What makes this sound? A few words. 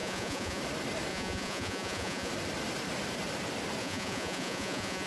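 waterfall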